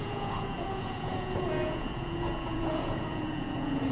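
Tsukuba Express TX1000 series electric train running, with the whine of its Toshiba IGBT two-level inverter and traction motors over the rumble of the wheels on the rails. Several whine tones fall slowly in pitch throughout, the sign of the train slowing down.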